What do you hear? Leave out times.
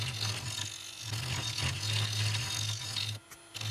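Turning tool cutting a spinning epoxy-resin and wood blank on a wood lathe: a fast, rattling run of ticks over the lathe's low hum, breaking off briefly a few times as the tool comes off the work.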